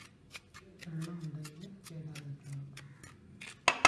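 Wooden spatula scraping and tapping against a metal pan while stirring ground spice powder, several short scrapes a second, with a louder clatter near the end.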